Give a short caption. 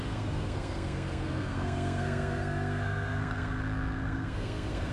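A 2011 Ducati Monster 696's air-cooled L-twin engine accelerates through the gears.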